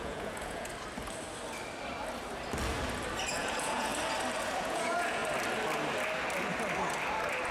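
Table tennis rally: the ball clicking off bats and table, with one louder hit about two and a half seconds in. Voices chatter throughout.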